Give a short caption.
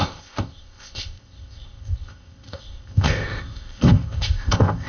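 Irregular metal clinks and knocks of a suspension control arm and hand tools being worked in a bench vise, pressing a partly slipped-out bushing back into the arm.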